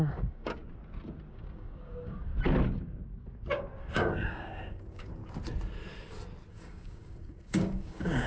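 Sheet-metal side access door on a Cat 320C excavator being swung and latched shut, giving several sharp metal knocks and bangs. The loudest comes about a quarter of the way in.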